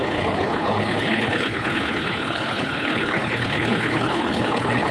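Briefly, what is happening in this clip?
Fiat tractor's diesel engine running steadily under way, heard from the driver's seat.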